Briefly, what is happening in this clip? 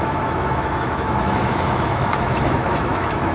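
Semi-truck diesel engine running steadily at low speed, heard from inside the cab: an even drone with a couple of steady humming tones and a few small clicks.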